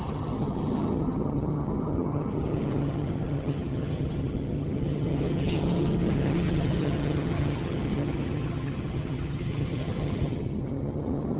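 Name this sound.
ocean surf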